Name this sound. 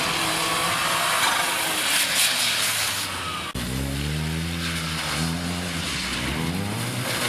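car engine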